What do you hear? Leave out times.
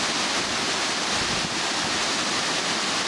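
Loud, steady rush of water jetting from an outlet in a dam's concrete face and crashing into the pool below.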